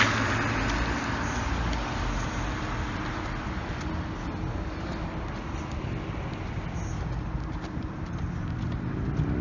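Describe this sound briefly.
Street traffic: a steady low car-engine rumble.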